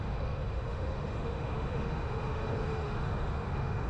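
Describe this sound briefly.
Light-rail train alongside, its bell ringing in quick repeated strokes in three spells.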